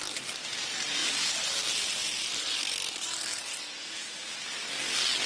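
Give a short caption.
A field of stock cars racing past at full throttle on the final lap, many engines running together as one dense, raspy engine noise.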